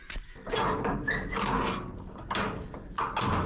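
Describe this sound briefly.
Several loud bangs on a corrugated sheet-metal gate, each with a short metallic ring.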